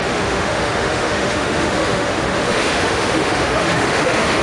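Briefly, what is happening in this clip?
Heavy surf washing and breaking at a river-mouth bar, with wind on the microphone.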